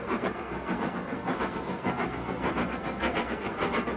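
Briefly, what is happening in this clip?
LMS 'Jinty' 0-6-0 tank locomotive No. 47279 working a train under steam, its exhaust beating rhythmically over a steady rumble and hiss, getting louder as it approaches.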